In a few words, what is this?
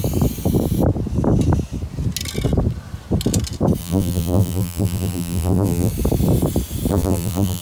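spray can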